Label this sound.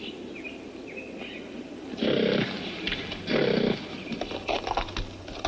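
horse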